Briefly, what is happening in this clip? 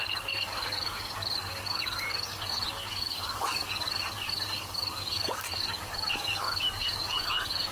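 Pond-side wildlife: frogs croaking and birds calling, over a steady, fast-pulsing high-pitched call.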